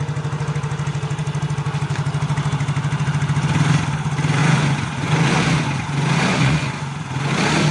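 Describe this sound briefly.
Yamaha Mio Soul GT scooter's fuel-injected single-cylinder four-stroke engine idling steadily, running normally now that the fuel pump delivers fuel.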